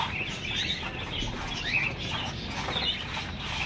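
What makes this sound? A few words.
budgerigar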